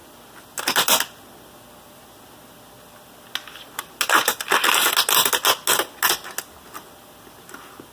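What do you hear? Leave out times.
Dogs' paws pressing and scrabbling at a laptop keyboard, the keys clattering in four quick bursts.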